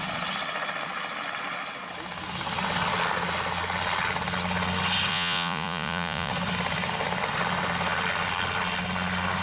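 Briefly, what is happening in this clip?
Syton AH130 ultralight helicopter running, its rotor and Solar T62 turbine heard from across the airfield as it flies close to the ground.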